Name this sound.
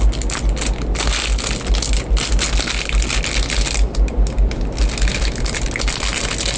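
plastic packet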